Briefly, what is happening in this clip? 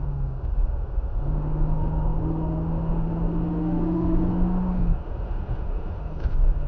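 Car engine heard from inside the cabin while lapping a race track: the engine note climbs in pitch under acceleration, breaks off at each lift or gear change and starts low again, several times over.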